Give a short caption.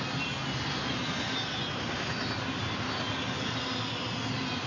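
BNSF double-stack intermodal freight cars rolling past steadily: a continuous rumble and rattle of steel wheels on rail, with high wheel squeal that glides down in pitch over and over.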